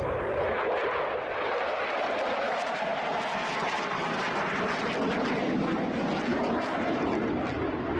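Jet engine noise of a Saab JAS 39 Gripen fighter flying a display pass overhead: a loud, steady rushing noise that holds level throughout.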